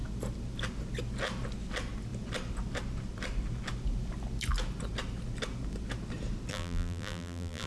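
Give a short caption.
Close-up chewing and crunching of mouthfuls of som tam (spicy green papaya salad) with raw shrimp, lettuce and fresh vegetables. Many small crisp crunches run throughout, over a steady low hum.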